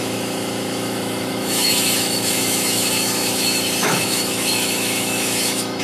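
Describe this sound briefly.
A woodworking power tool or shop machine running steadily, a constant hum with a noisy edge.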